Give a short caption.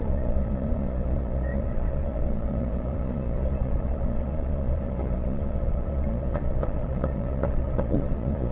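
Steady outdoor rumble with a low hum, broken by a few short thumps.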